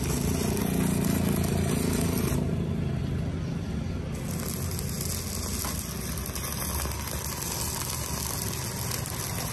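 Stick-welding arc from a Brotech MK-200F inverter welder, a 2.6 mm electrode burning steadily as it runs a bead on 1 mm thin steel at about 70 A. The high hiss thins out for a couple of seconds about three seconds in.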